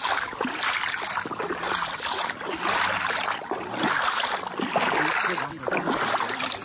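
Footsteps splashing and sloshing through shallow water over a salt flat, about one step a second.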